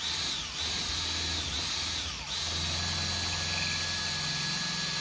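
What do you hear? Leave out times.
Cordless drill with a bit drilling out the primer pocket of a brass case stuck in a resizing die, the first step in removing the stuck case.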